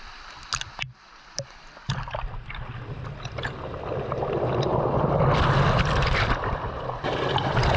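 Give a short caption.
Pool water sloshing and gurgling around a camera at the surface.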